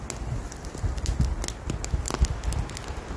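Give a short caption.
Wood campfire crackling.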